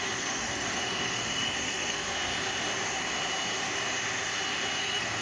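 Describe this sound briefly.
Airbus A330's jet engines running at taxi idle: a steady rushing noise with a faint high whine over it.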